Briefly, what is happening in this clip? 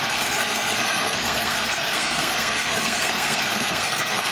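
Water gushing from the spillway pipes of a miniature model dam onto a spinning paddle turbine, a steady rushing.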